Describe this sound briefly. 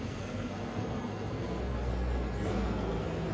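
Rosenbauer Panther 6×6 airport crash tender driving past.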